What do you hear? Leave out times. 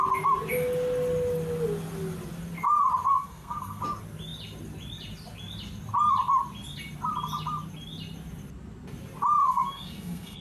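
Zebra dove (perkutut) cooing.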